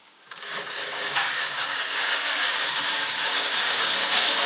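Hornby OO gauge LMS Patriot Class 5XP model locomotive running on the track, its tender-mounted motor and wheels making a steady mechanical whirr. The sound starts about half a second in and grows louder over the next couple of seconds.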